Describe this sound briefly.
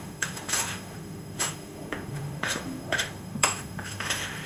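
Metal spoon stirring gram-flour batter in a ceramic bowl: irregular clinks and scrapes as it knocks the bowl's sides.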